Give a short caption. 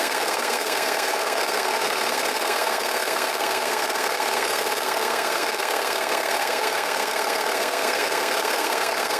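8 mm home-movie film projector running: a steady mechanical whir that does not change.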